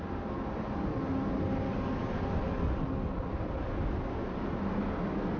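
Steady, loud drone of a grain dryer running: an even rumble with a few faint steady tones in it, unchanging throughout.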